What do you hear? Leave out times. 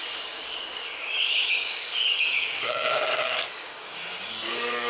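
Sheep bleating.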